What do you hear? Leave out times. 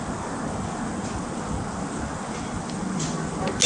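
Click-type torque wrench tightening a saildrive bolt: a few faint ticks.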